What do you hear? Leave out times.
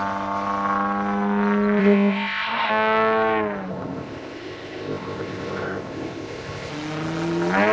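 Engine and propeller of an AJ Laser 123 radio-controlled aerobatic plane at high power on its takeoff run and in flight.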